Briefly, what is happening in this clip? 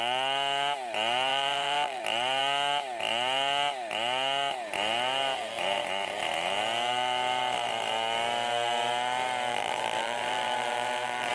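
Big two-stroke chainsaws, a STIHL 070 among them, ripping lengthwise through a log to saw it into planks.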